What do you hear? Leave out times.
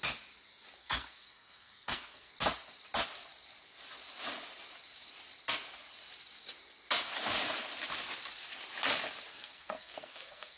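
Sharp, irregular knocks and clicks of hand work.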